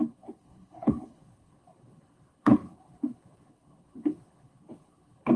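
Chunky plastic toy blocks being set down on a wooden tabletop: a string of about eight irregular knocks and clacks, the loudest near the middle.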